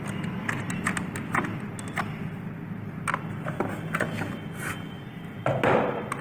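Light, irregular clicks and taps of a wire end being fitted to a switch's screw terminal and a screwdriver being handled, with two louder knocks near the end.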